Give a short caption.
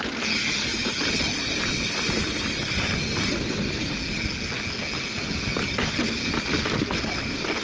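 Mountain bike rolling down a dirt singletrack: tyre noise and the bike's rattles over the ground, with the rear hub's ratchet clicking as it coasts.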